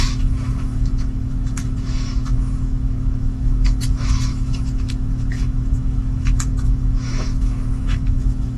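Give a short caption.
Hands handling small plastic RC kit parts and pliers.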